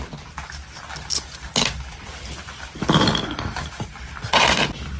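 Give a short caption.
Cracked walnut shells clicking and rustling as kernels are picked out by hand and dropped into a wooden bowl, in scattered sharp clicks with short stretches of rustling.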